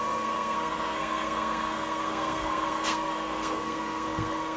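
Small 12-volt electric pump running with a steady whine, transferring preheated waste vegetable oil out of a steel drum. Two sharp clicks come about three seconds in.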